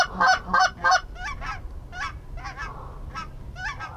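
Goose honking: a loud, fast, even run of honks, about three a second. After about a second it gives way to fainter, spaced-out single honks.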